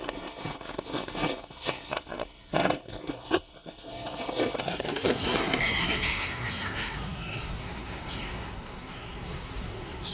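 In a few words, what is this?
eagle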